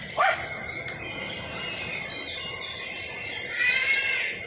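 Animal calls: one loud, short falling cry about half a second in, then a longer arching call near the end, over faint outdoor background noise.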